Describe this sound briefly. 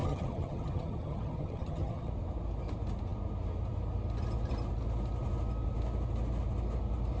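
Inside an Alexander Dennis Enviro400 MMC double-decker bus on a Scania N250UD chassis under way.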